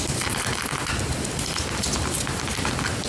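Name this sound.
glitter tube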